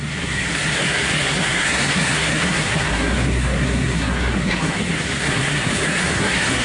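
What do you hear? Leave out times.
Off-road vehicle engine running steadily while driving along a rough trail.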